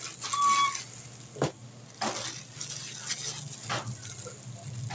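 Thin plastic bread bag crinkling and rustling in several short bursts as a sliced loaf is handled and the bag is closed, with one sharp click about one and a half seconds in and a brief high note about half a second in.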